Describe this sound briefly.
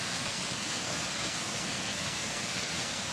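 Whitewater waterfall rushing over rocks: a loud, steady, unbroken rush of falling water.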